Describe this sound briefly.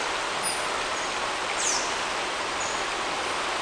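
Steady rush of river water running over rocks.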